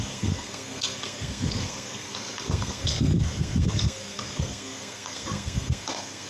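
Irregular clicks and soft taps of a computer mouse and keyboard being used, with a short cluster of duller knocks about three seconds in.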